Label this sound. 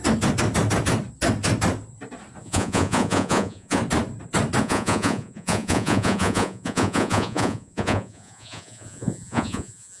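hammer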